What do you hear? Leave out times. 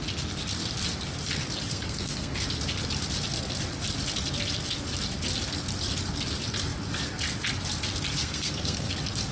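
Steady rain falling: an even hiss with the irregular patter of individual drops.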